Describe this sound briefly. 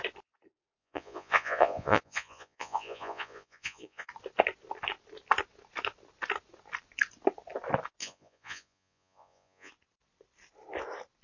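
Biting and chewing of a ketchup-topped sausage hot dog bun, mouth sounds of soft bread and sausage in bursts with brief pauses.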